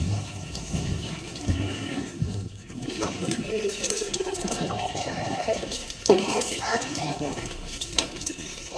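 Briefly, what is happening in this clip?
Running water and hands splashing and rubbing water onto a face at a sink.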